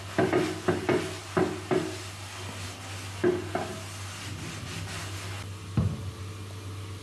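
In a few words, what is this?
cooking utensils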